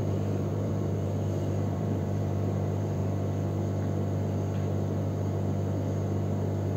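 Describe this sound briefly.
A steady low hum with a faint even hiss, unchanging throughout; the spatula stirring in the pan makes no distinct sound.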